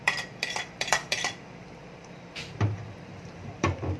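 Metal spoon scraping and clinking against ceramic plates as sardine topping is spooned out: a quick run of clinks in the first second and a half, then a few scattered ones.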